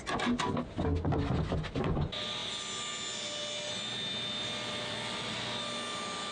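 A few knocks and rubs of wood being handled on the table saw. Then, from about two seconds in, the steady whir of the table saw's running blade as it cuts through the plywood base of a crosscut sled, lengthening the kerf.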